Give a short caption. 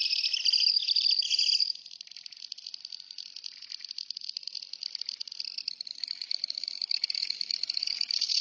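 Caged lovebird singing a long, unbroken "kekekan" (ngekek) chatter: a rapid, high-pitched trill of repeated chirps.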